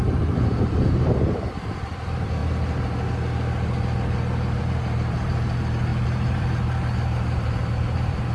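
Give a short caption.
Idling diesel engine of a 2000 Dodge Ram 3500 running steadily.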